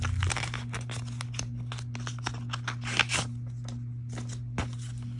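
A paper envelope being slit open with a blade: a run of crisp crackling cuts and paper rustles, with a few sharper clicks near the end.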